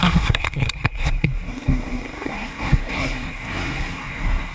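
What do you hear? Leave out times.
Dirt bike engine on a single-track trail, its pitch rising and falling constantly as the throttle opens and closes and gears change. A few sharp knocks cut through it now and then.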